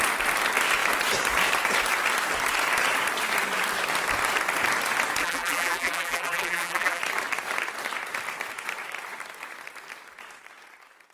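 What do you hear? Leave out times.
Audience applauding.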